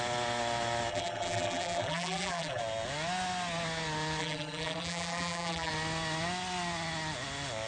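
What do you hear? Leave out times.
Husqvarna 440e two-stroke chainsaw idling with a few short throttle blips.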